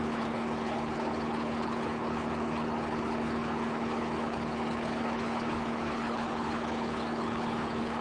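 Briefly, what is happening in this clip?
VW Super Beetle rat rod's engine running steadily at cruising speed, heard from inside the moving car with road and wind noise.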